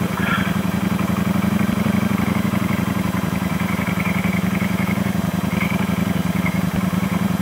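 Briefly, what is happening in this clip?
Ducati Panigale V4S's V4 engine running steadily at low revs in first gear as the bike rolls to a stop.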